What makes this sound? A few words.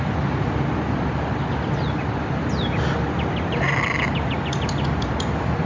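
bird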